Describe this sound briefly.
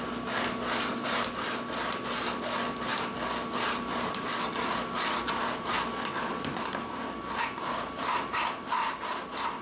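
Stainless steel spaetzle maker: the batter-filled hopper scraping back and forth across the perforated metal plate, pressing dough through the holes into boiling water.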